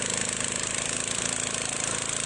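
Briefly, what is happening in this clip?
Small garden tractor engine running steadily under load while pulling a weight-transfer sled.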